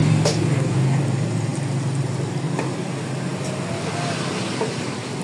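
Metal tongs clicking against a large iron tawa as parathas are turned: three sharp clicks a couple of seconds apart. Under them runs a steady low rumble.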